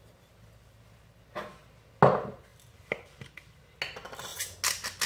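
A metal spice shaker knocks down onto the counter, then a glass pepper container is worked over a bowl in a fast run of gritty clicks, about five a second, through the last two seconds.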